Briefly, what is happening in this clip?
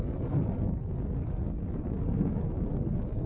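Wind buffeting the microphone: a steady, gusting low rumble.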